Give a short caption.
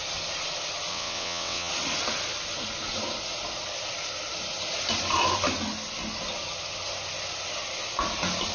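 Mutton pieces with onion and green chilli sizzling steadily as they fry in oil in a pressure cooker. A steel ladle stirring them scrapes and knocks against the pot.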